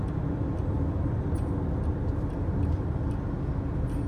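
Steady low rumble of road and wind noise inside a car driving at highway speed, with a few faint light ticks now and then.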